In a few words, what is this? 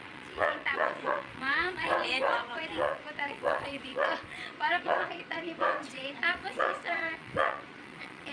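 dog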